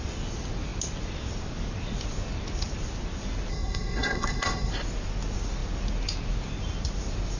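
Small plastic Lego pieces clicking against each other as they are handled and snapped into place. A few scattered sharp clicks, with a quick cluster about four and a half seconds in that is the loudest.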